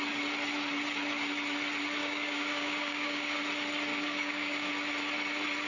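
Electric countertop blender running steadily, puréeing chopped sweet corn with a little water until smooth: an even motor hum under a dense whirring noise that does not change.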